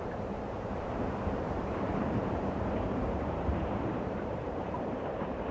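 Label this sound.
wind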